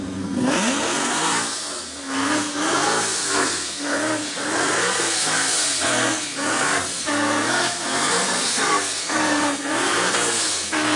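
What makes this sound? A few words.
car engine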